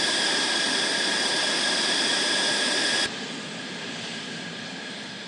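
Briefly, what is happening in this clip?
F-16 fighter jet engine running: a steady high whine over a loud rush of jet noise.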